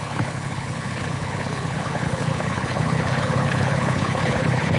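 An engine running with a steady low hum that grows gradually louder, as if drawing closer.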